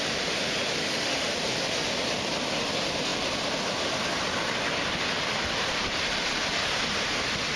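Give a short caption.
Heavy surf of 7 to 10 foot hurricane-driven waves breaking and washing in, heard as a continuous, even rush of noise that swells and eases slightly.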